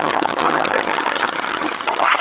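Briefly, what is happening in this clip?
Mountain bike riding down a rough dirt trail, heard from a helmet camera: tyres on dirt and stones and the bike rattling, in uneven noisy surges with many short clicks.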